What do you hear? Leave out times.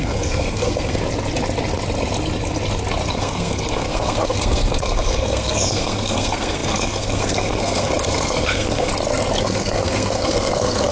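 Water running and trickling steadily, a continuous flow with many small splashes.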